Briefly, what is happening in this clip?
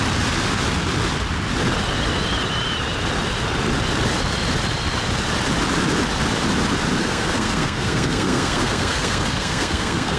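Loud, steady wind rushing over the microphone of a motorbike riding at speed, with the bike's running and tyre noise mixed in beneath it.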